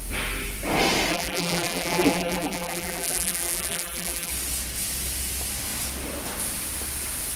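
Factory workshop ambience: a rushing hiss for about two seconds near the start, then a steady high hiss with a few short breaks.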